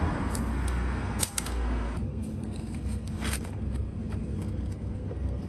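Steady low rumble and hiss of background noise, with a few sharp clicks; the background changes abruptly about two seconds in.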